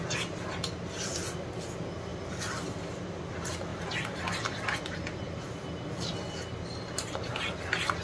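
Silicone spatula stirring a thick gram-flour and sugar-syrup mixture in a non-stick kadhai: faint, repeated soft scrapes and swishes, roughly one a second, over a low steady hum.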